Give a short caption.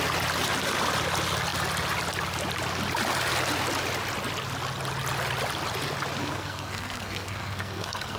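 Small lake waves lapping and washing over a rocky, pebbly shoreline.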